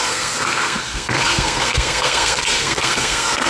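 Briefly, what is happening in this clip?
Wire whisk stirring a thick, grainy mixture of egg, butter, sugar, grated cheese and coconut in a plastic bowl: a soft wet scraping with irregular knocks of the whisk against the bowl.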